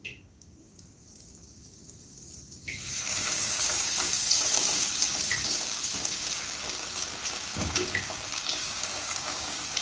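A breaded chicken drumstick goes into hot oil in a kadai about two and a half seconds in, and the oil starts sizzling loudly. The deep-frying then keeps up a steady hiss with small crackles, easing slightly towards the end.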